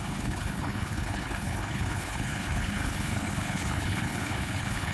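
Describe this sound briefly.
Small garden tractor engines running steadily under load as Allis-Chalmers garden tractors pull plows and a rear tiller through dry soil.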